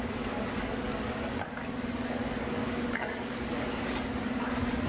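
A steady machine hum, one constant low drone, with a few faint light knocks over it.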